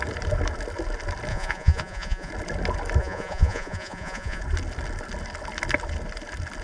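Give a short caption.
Underwater sound picked up by a submerged camera.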